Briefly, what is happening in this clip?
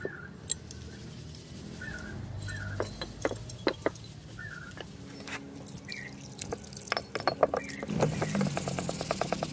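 Steel wire being worked off a wet double-bit axe head with pliers: scattered sharp metal clicks and clinks.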